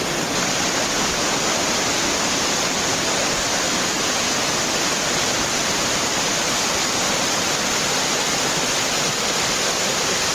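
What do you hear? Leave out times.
Rushing whitewater of a mountain torrent tumbling over boulders.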